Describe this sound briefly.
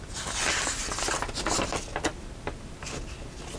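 Paper and card being handled: a folded paper leaflet rustling as it is opened, with light taps and clicks of card inserts.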